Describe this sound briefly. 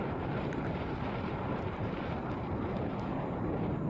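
Wind rushing over the camera microphone of a road bike ridden at speed.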